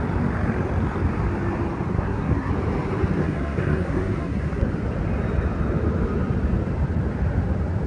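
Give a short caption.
Diesel engine of a light cargo truck passing close by and pulling away, over steady road-traffic noise with motorcycles.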